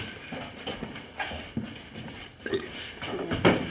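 Boxing sparring: feet shuffling and stepping on a foam gym mat, with a few sudden dull knocks of gloved punches landing, the loudest near the end.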